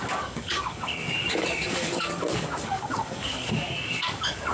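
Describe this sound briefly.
A flock of chickens clucking.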